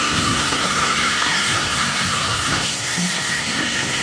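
Chunks of meat frying in hot oil in a stainless pan, a steady sizzle.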